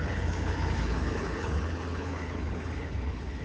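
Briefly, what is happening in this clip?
Roadside street ambience.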